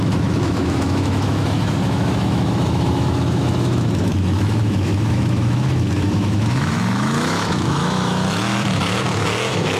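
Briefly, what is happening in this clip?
Rock bouncer buggy's engine running hard under load on paddle tires, climbing a dirt hill.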